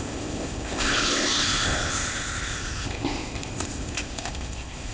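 Fishing reel paying out line on a cast: a sudden whirring whine with hiss that drops in pitch and fades over about two seconds, followed by two sharp clicks.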